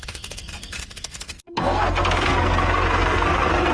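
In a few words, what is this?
tractor engine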